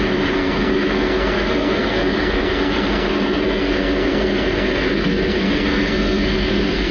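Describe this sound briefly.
Water jets spraying hard inside a closed industrial engine-parts washing machine, heard from inside the metal cabinet as a loud, steady hiss over the machine's constant hum while it washes aluminium engine blocks.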